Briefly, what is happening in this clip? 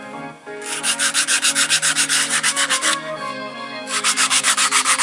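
Hand-sanding the edge of a thin wooden wing made of glued ice cream sticks: two bouts of rapid back-and-forth scratchy strokes.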